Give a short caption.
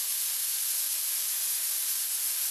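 Homemade spark-gap Tesla coil running: a steady, loud hissing buzz from its discharges with a faint hum beneath, broken by a few sharp snaps.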